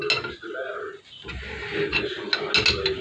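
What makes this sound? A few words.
brake drum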